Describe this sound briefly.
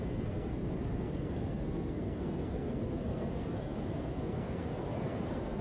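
Pacific Ocean surf washing on a beach, with wind buffeting the microphone.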